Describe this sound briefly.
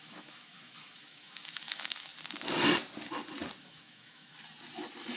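A heated knife blade pressing and cutting through a toasted muffin, with the crisp crust crunching and crackling.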